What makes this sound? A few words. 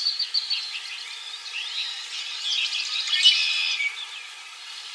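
bird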